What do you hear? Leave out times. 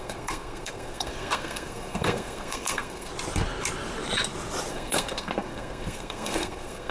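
Scattered clicks, taps and knocks of plastic and metal as a Vertex VX-3200 mobile radio's chassis and faceplate are handled and taken apart by hand.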